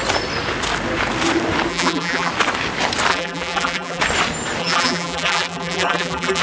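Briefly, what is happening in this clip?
Footsteps of someone walking at a steady pace on an outdoor path, a continuous run of short scuffing steps.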